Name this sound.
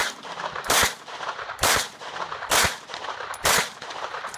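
pistol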